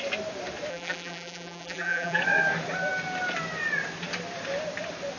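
A rooster crowing once, faint, about one and a half seconds in, the long call falling away at its end. Soft scattered clicks run around it.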